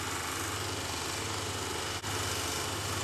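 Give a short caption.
Bench-mounted electric sanding wheel running, with a curly birch pipe bowl pressed against the spinning disc: a steady motor hum under a hissing sanding noise.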